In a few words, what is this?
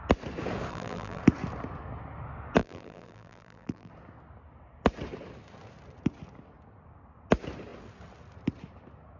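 firework cake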